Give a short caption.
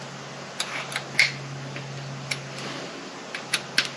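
Roll cage parts of an RC rock crawler clicking and tapping together as they are handled and fitted.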